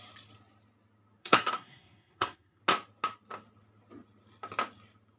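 Small red beans pour from a bowl into a stainless steel pot of water in a short rushing patter. Several sharp clinks of dishware follow, spaced out over the next few seconds.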